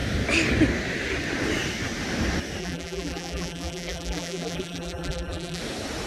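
Steady wind noise on the microphone mixed with ocean surf, a low rumbling hiss that eases slightly about two and a half seconds in.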